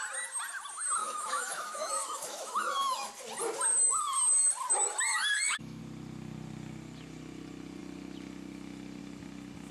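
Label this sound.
puppies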